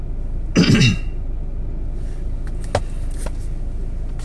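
A man clears his throat once, about a second in, followed by a sharp click and a few fainter clicks over a steady low background rumble.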